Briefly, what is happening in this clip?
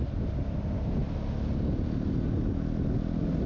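Wind buffeting a helmet-mounted action camera on a moving BMW R 1250 GS motorcycle, with the bike's boxer-twin engine droning underneath.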